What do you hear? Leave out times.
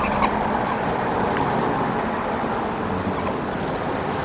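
Steady outdoor background hiss and low rumble, with a few faint, brief high bird calls.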